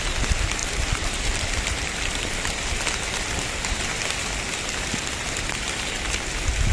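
Outdoor field ambience: a steady hiss with faint scattered ticks, a single sharp click about five and a half seconds in, and a low wind rumble on the microphone near the end.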